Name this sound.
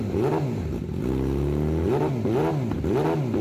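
motorcycle engine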